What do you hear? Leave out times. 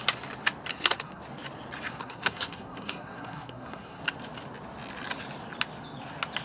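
Crinkling and crackling of a clear plastic lure package being handled in the hands.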